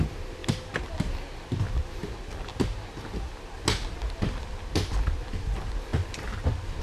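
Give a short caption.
Footsteps on wooden boardwalk stairs.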